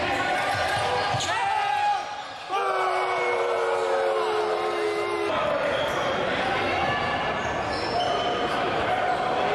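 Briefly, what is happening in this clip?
A basketball bouncing on a hardwood gym floor during play, with voices and shouts echoing around the large hall.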